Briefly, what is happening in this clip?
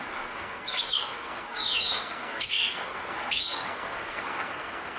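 Javan myna calling.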